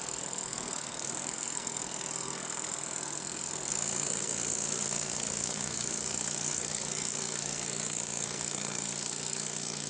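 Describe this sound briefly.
Quarter-scale brass Wig-Wag model engine running fast: a steady buzzing hum with a high exhaust hiss.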